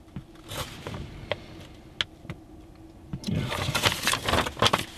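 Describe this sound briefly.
Handling sounds inside a car: paper being unfolded and rustled, and a bunch of keys jangling. These come as clusters of short clicks and rustles with quieter gaps between them.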